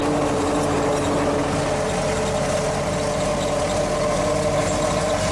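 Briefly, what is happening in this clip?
MTZ-50 tractor's four-cylinder diesel engine running steadily under way, heard from inside the cab.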